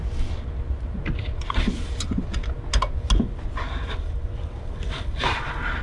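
Hex key clicking and scraping in the socket-head bolts of a high-pressure fuel pump as they are tightened a quarter turn at a time, drawing the pump down against its spring. Small irregular clicks, with a sharper one about three seconds in.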